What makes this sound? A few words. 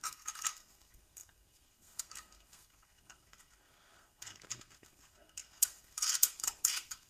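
hand tool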